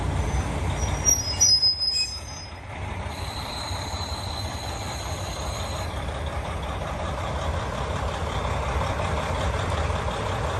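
KiHa 40 diesel railcar braking to a stop, with a brief high squeal about one and a half seconds in. Its diesel engine then idles with a steady low rumble.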